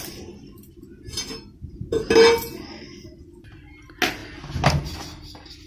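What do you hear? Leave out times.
Steel pots and plates clinking and knocking as they are handled and set down: a handful of separate sharp clanks.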